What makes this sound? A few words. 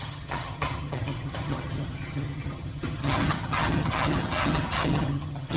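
paintbrush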